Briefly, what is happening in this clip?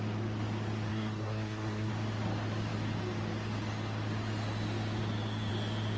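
A steady engine drone at a constant pitch, unchanging throughout.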